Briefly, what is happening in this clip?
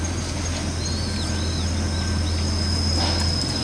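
Shiba Inu puppies' paws scuffing and ticking on gravel.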